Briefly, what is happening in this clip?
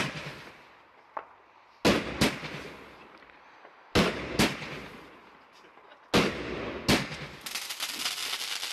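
Aerial fireworks bursting overhead.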